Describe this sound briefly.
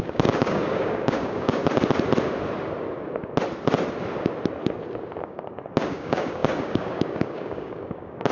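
Consumer firework batteries firing.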